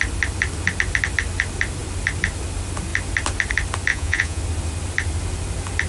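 Fingernails tapping on a smartphone touchscreen: quick, light clicks in irregular runs of several a second, with short pauses between runs.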